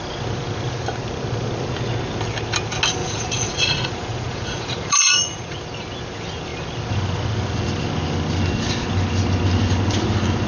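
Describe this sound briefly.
Insects calling in a steady high-pitched drone.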